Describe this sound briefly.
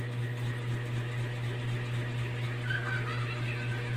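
About nine brief, high-pitched animal calls, scattered and irregular, each a quick gliding cry, over a steady low hum.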